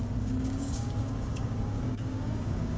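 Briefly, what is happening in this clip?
Car engine and tyre noise heard inside the cabin while driving: a steady low rumble with a held hum.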